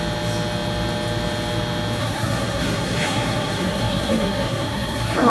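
Steady electrical mains hum with a thin high whine over it, with a brief voice near the end.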